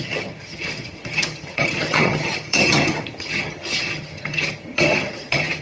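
Metal spatula scraping and tapping on a frozen rolled-ice-cream pan as it scores the thin spread layer into strips, with several sharp clicks where the blade strikes the pan.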